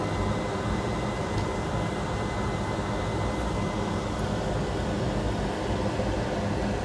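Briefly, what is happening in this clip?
Steady whirring fan noise with a faint high whine running under it.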